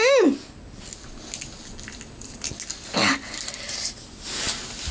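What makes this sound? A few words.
voice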